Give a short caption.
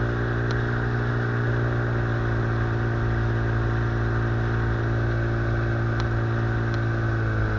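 Small outboard motor on an inflatable boat running steadily at cruising speed.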